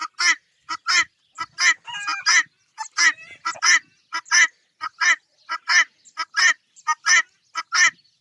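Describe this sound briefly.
Guinea fowl calling.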